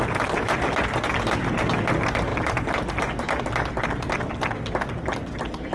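Crowd applauding, many hands clapping, the clapping thinning out and fading over the last second or two.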